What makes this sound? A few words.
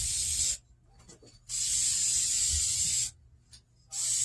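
spray can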